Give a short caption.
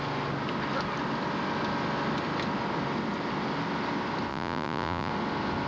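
Fishing boat's engine running steadily, a constant drone.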